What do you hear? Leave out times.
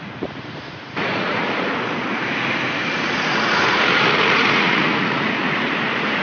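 Road traffic.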